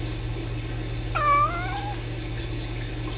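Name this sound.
kitten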